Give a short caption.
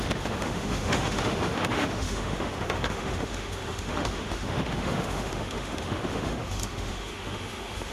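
Wind buffeting the microphone of a camera on a road bike riding at racing speed, a steady rushing noise with a few scattered clicks and knocks.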